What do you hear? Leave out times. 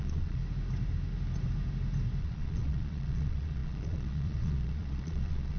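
Roush Mustang's engine idling steadily, heard inside the cabin as a low rumble.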